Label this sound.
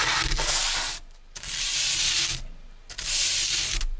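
charcoal on paper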